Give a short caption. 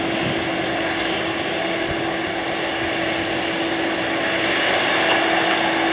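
Distant, steady mechanical drone of a cargo ferry's crane machinery hoisting a truck off the deck.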